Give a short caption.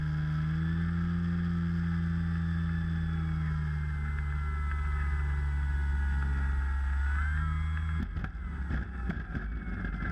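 E-flite Carbon-Z Cub's brushless electric motor and propeller running, its pitch rising and falling with the throttle.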